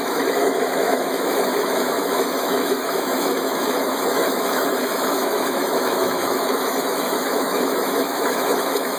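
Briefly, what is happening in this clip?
A 1¼ horsepower garbage disposal running as the blender of a homemade margarita machine, churning a slushy mix of ice and liquid with continuous sloshing and gushing.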